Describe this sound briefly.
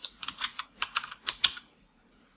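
Computer keyboard typing.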